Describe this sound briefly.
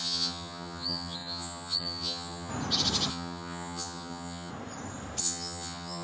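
Small songbirds calling: scattered short high chirps and a couple of rapid trills, faint over a quiet background hiss.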